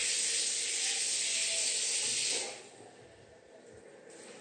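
Shower water spraying in a tiled shower stall: a loud hiss that starts abruptly, cuts off after about two and a half seconds, and comes back more quietly near the end.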